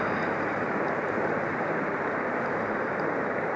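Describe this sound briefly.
Steady background hiss with no speech, and a couple of faint ticks.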